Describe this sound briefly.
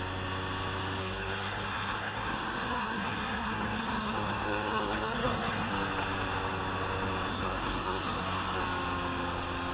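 Kawasaki JS440 jet ski's two-stroke twin engine running steadily under way.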